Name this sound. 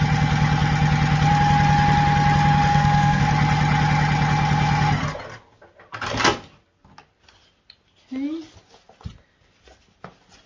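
sewing machine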